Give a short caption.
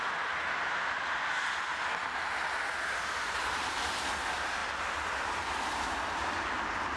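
Airbus A320 jet engines whining as the airliner rolls past.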